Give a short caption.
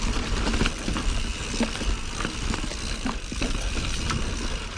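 Silverback mountain bike riding over rough trail: tyre noise with constant rattling and knocks from the bike, over a heavy rumble of wind on the microphone.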